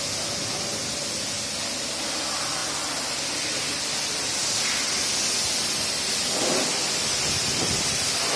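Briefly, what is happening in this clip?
High-pressure car-wash pump running with its water jet spraying: a steady loud hiss over a low, even motor hum.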